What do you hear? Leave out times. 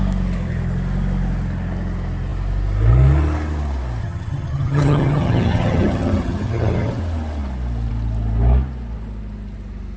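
Engines of off-road 4x4s, a Suzuki Vitara and a Toyota Land Cruiser, idling and revving in bursts as they work along a muddy trail.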